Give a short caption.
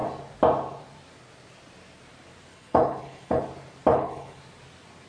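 Knuckles knocking on a wooden door.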